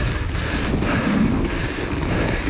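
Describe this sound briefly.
Hardtail mountain bike descending a wet dirt trail at speed: a steady rush of wind on the microphone and tyres rolling on dirt, broken by frequent short knocks and rattles as the bike hits bumps.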